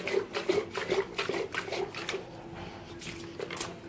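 Water sloshing and splashing inside a lead-acid battery case as it is shaken hard to rinse black sludge out of the cells, in quick repeated splashes that thin out in the second half.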